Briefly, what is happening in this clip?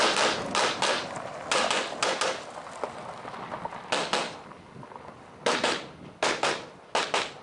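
Pistol gunfire in a practical shooting stage: about thirty sharp shots, mostly in quick pairs and short strings.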